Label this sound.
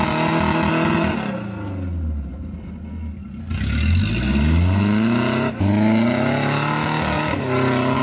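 car engine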